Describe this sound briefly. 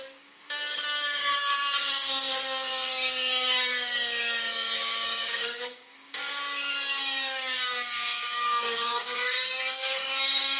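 Black+Decker RT18KA rotary tool with a cutting disc cutting through the thin steel wall of a tin can: a loud grinding hiss over the motor's whine, the whine dropping in pitch as the disc bites.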